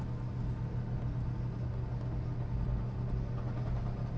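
A steady low hum, even in level, with a few faint light taps over it.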